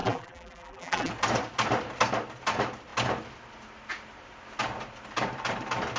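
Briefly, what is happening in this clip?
Irregular runs of sharp metallic clicks and clunks from hand-tool work on a seized Honda CB350 engine. They come in two busy stretches.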